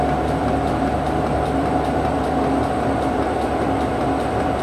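Small milling machine running, its end mill cutting a curved recess into a metal bar: a steady motor tone over the even noise of the cut.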